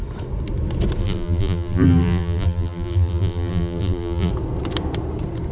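Steady low rumble of wind and water on the microphone, with scattered small clicks and taps throughout and a brief vocal exclamation about one and a half seconds in.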